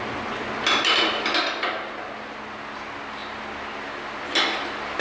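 Metal clinking and rattling during pipe-gasket work at a chain hoist: a quick cluster of sharp clinks about half a second in, then a couple more near the end.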